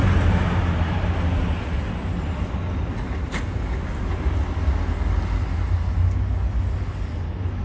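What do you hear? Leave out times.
Outdoor waterfront ambience: a steady low rumble under a wash of noise.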